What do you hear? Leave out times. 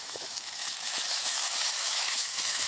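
Wood fire crackling in a small bushbox stove.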